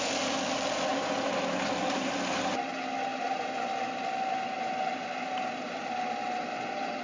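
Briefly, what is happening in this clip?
Zetor 7711 tractor's four-cylinder diesel engine running steadily, with its rear-mounted drum mower cutting grass.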